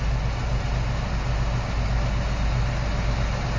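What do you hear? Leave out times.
Claas Trion 650 combine harvester running while cutting a cereal crop.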